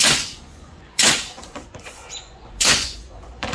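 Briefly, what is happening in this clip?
Pneumatic nailer firing into a plywood cabinet panel.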